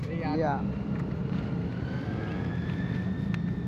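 A steady low engine rumble, with a thin whine that rises and falls through the middle. A few faint crinkles of a plastic bag being opened and filled sit on top.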